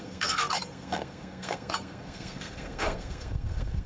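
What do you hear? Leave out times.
Light metal camp cookware being handled on a table: a scattering of short clinks and knocks of metal on metal.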